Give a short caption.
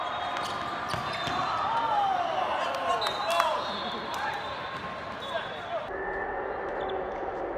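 Sound of an indoor volleyball match in a large hall: players shouting and calling, with several sharp hits of the ball and scuffs on the court floor through the steady crowd hum.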